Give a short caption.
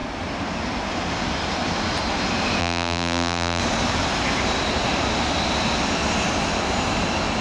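Electric train, a JR 115 series EMU, running slowly past on depot tracks.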